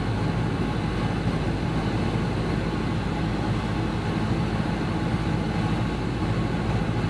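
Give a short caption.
Single-engine light aircraft's piston engine and propeller, heard from inside the cabin, running with a steady drone on final approach to land.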